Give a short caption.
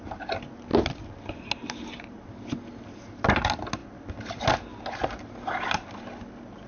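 Gloved hands handling a trading card and putting it into a rigid plastic holder: scattered sharp plastic clicks and taps.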